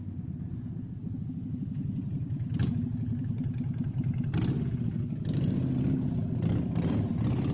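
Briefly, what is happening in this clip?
Motorcycle engines running and revving with a low rumble.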